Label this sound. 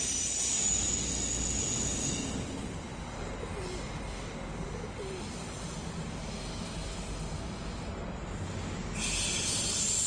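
train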